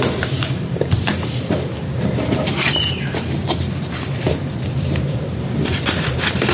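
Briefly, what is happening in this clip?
A sheet of A4 printer paper being folded and creased by hand: crisp crackles, rustles and short sliding scrapes as fingers run along the folds, over a faint steady low hum.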